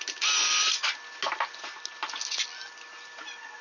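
Cordless drill running in one short burst of under a second into the drawer's side while fastening a ball-bearing drawer slide, followed by several light clicks and knocks as the drill and slide are handled.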